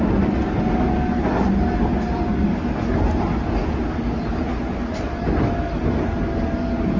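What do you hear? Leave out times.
Passenger-cabin noise of a London Underground S8 Stock Metropolitan line train running at speed: a steady low rumble of wheels on rail with scattered sharp clicks. A faint high tone comes and goes through the first two-thirds.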